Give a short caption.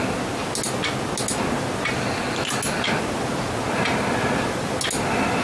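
Computer mouse clicking: scattered sharp clicks, some single and some in quick pairs, as context menus are opened and a drawing view is dragged.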